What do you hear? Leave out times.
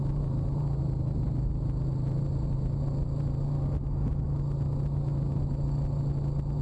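Honda quad's single-cylinder four-stroke engine running steadily at an even, low speed while riding over rough grassy ground, a constant drone with rumble beneath.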